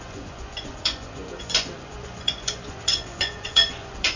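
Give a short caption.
Metal spoons clinking against a glass mixing bowl as minced meat is scooped out: about nine or ten sharp, irregular clinks, some ringing briefly.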